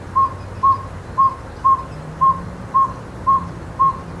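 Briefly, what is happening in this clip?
Recorded call of a northern saw-whet owl played through a phone speaker.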